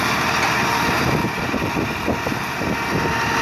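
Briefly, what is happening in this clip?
Tractor-driven stationary wheat thresher running steadily while threshing, the tractor engine and thresher drum making a constant drone with a thin steady whine over it.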